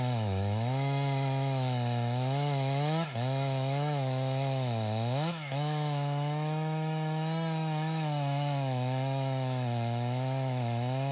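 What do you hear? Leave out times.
Stihl MS 881 two-stroke chainsaw idling briefly.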